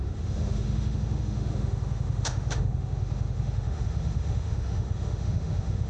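Harley-Davidson Ultra Limited's V-twin engine running with a steady low rumble. Two sharp clicks come in quick succession about halfway through.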